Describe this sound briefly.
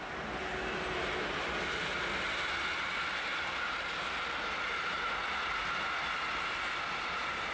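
Freight train of sliding-wall box wagons rolling past with a steady rumble and clatter of wheels on rail, carrying a high ringing tone.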